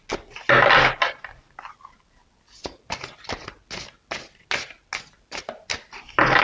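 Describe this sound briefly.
A deck of cards being shuffled by hand: a string of light taps and flicks as cards slide and drop onto the pack.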